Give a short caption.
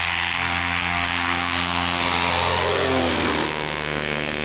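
Avid Flyer light kit plane's engine and propeller running at high power, a loud steady drone.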